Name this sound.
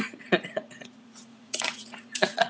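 aerosol spray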